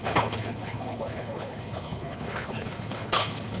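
Softball bat striking a pitched fastpitch softball: a single sharp crack about three seconds in, over faint crowd chatter.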